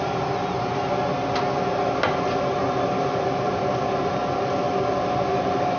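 A steady mechanical hum, even throughout, with a light tick and then a sharper click a little after one and a half seconds in.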